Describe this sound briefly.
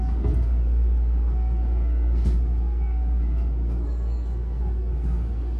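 A Hankyu train's sliding passenger doors slide shut.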